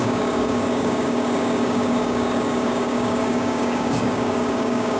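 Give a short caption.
Bridgeport Powerpath 15 CNC lathe switched on and idling with the spindle stopped: a steady machine hum made of several steady tones, which shift slightly in pitch a couple of times. A few light clicks come through at scattered moments.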